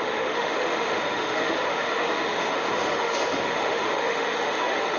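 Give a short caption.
Optimus 111 paraffin pressure stove's roarer burner running steadily at full pressure under a kettle, a constant, even rushing noise.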